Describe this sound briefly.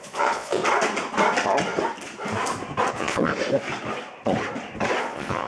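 Bernese mountain dog close up making a run of short excited vocal sounds and whimpers.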